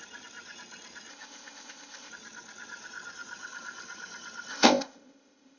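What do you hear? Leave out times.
Pioneer CT-F500 cassette deck's tape transport winding: a brief fast-forward whirr is cut off by a loud key clunk.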